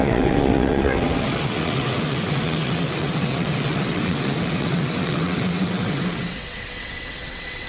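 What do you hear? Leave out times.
Airbus A400M Atlas turboprop engines running. First comes a low drone heard inside the cargo hold.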